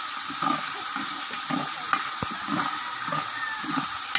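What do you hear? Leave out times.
Diced hotdogs and meat sizzling as they fry in oil in a large aluminium pot. A metal spatula stirs them, scraping and clicking against the pot, over a steady high hiss.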